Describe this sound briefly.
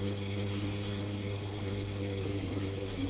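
Kingtech K45TP model turboprop and propeller running steadily in flight.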